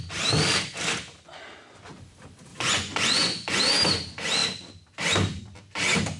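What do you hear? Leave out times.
Power drill driving 1¼-inch low-profile flat-head lath screws through the fiberglass tub-shower flange into wooden studs.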